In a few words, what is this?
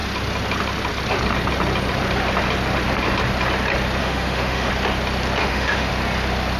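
boat engine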